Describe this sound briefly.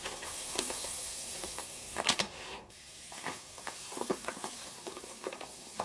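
Printing paper being peeled off a freshly inked linocut block, the tacky ink letting go with a sizzling, crackling hiss.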